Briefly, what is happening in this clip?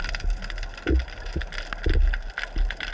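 A waterproof camera's microphone picks up low rumble and frequent thumps above the sea.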